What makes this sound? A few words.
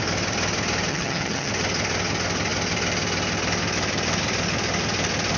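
tractor engine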